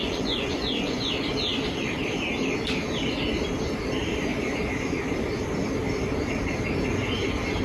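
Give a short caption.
Night-time nature sounds.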